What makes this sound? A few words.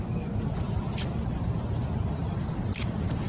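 slime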